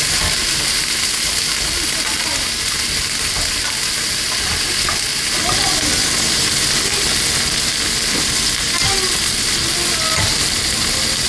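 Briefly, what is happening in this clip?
Whole head-on shrimp sizzling as they fry in butter in a nonstick frying pan, stirred and turned with a wooden spatula. A steady hiss runs throughout, with scattered small pops and spits from the hot fat.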